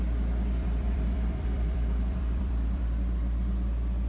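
Electric fan running inside a small camper: a steady low hum with an even airy hiss, unchanging throughout.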